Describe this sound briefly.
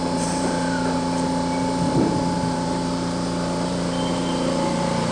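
JR Kyushu 815 series electric train humming steadily at the platform.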